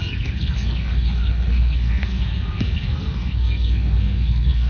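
Many birds chirping and calling at once, short rising and falling notes overlapping throughout, over a loud, steady low rumble.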